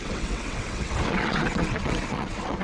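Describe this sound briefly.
Wind buffeting the microphone over the rumble and clatter of a mountain bike riding a dirt trail.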